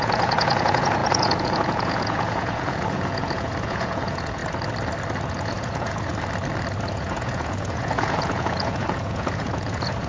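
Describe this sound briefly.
Engines of a slow-rolling pack of cruiser motorcycles running together.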